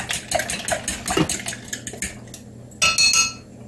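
Eggs being beaten with a metal utensil in a glass measuring cup: quick, regular clicking of metal against glass that slows and fades out after about two and a half seconds. About three seconds in comes a single louder clink of metal on glass that rings briefly.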